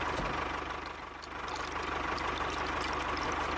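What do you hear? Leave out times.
Engine-like running sound of a toy model tractor.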